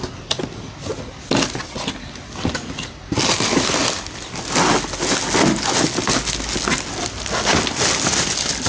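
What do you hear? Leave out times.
Plastic packaging crinkling and rustling as a boxed hair dryer and its cord are unwrapped by hand, with scattered clicks and knocks from the cardboard box.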